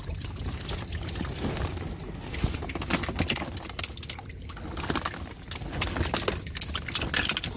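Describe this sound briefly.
Water trickling, dripping and splashing, with scattered small knocks.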